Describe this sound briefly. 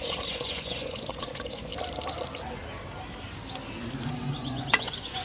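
Small birds chirping: a fast run of high chirps.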